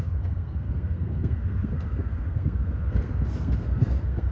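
Amtrak passenger train of single-level stainless-steel cars rolling past on the station throat tracks: a steady low rumble of wheels on rail, with scattered clacks and knocks as the wheels cross joints and switches.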